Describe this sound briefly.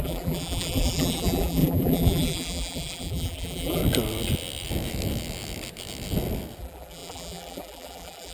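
Wind buffeting the microphone over a flowing river, an uneven rumbling noise that swells and fades.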